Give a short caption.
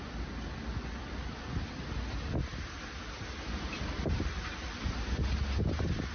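Steady hiss of heavy rain and gusting wind from a 40–50 mph microburst, with wind buffeting the microphone in low rumbling gusts several times.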